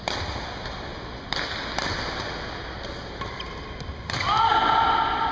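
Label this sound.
badminton racquet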